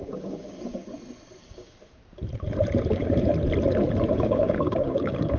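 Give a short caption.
A scuba diver breathing through a regulator underwater.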